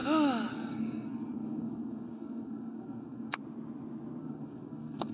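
Steady low rumble of a car's cabin while driving, with a short wordless vocal sigh about half a second in and two sharp clicks later on.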